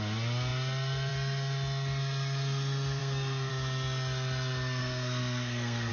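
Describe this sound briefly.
Suzuki RE5's single-rotor Wankel rotary engine revving hard during a burnout, the rear tyre spinning and hissing on the tarmac.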